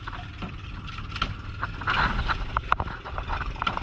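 Small outrigger fishing boat's engine running steadily under way, with water rushing past the hull. Sharp knocks and clatters on the boat as a freshly caught fish is handled over the side, busiest about halfway through.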